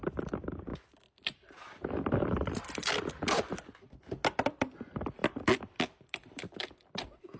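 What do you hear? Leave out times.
Duct tape being pulled off the roll and pressed onto a cardboard hull: irregular ripping and scraping bursts, one after another.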